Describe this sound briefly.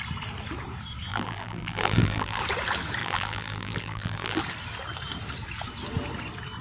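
Shallow river water sloshing and splashing as two people wade and sweep a bamboo-framed push net through it, over a steady low rumble.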